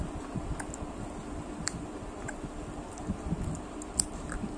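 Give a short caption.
Close-miked eating sounds: a person chewing crunchy food, with irregular sharp crackling clicks, over a faint steady hum.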